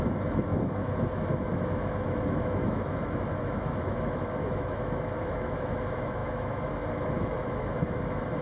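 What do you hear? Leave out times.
A heavy engine running steadily, a low rumble with a steady hum.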